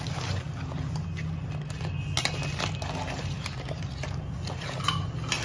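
Metal spoon scraping and clinking irregularly against a stainless steel pan while stirring crab pieces in thick roast masala, over a steady low hum.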